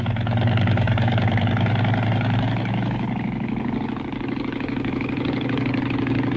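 A piston engine running steadily with an even, low drone.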